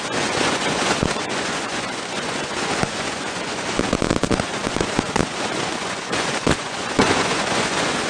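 Fireworks and firecrackers going off: scattered sharp bangs, with a quick run of cracks about three and a half to four and a half seconds in and two more near the end, over a steady hiss.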